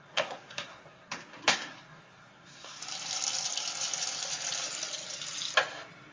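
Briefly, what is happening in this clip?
Plastic containers and bottles knocking and clicking as they are set into a plastic kitchen organizer tray, a series of sharp taps.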